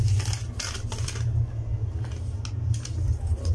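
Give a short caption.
A cardboard parcel being opened and unpacked by hand: irregular rustling and crinkling of box flaps, wrapping and paper, with scattered clicks and knocks. A steady low hum runs underneath.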